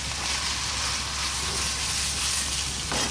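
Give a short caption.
Rice vermicelli stir-frying in a wok: a steady sizzle as the noodles are turned with a spatula, which clacks against the pan a few times.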